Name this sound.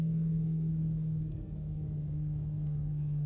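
motor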